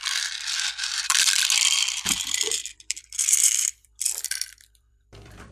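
Crackling and rattling of a hard plastic container being handled: a dense stretch for about three seconds, then a few shorter bursts and clicks.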